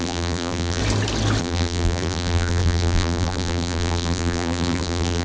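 Water trickling down a wet rock face: a steady splash with many small scattered drips.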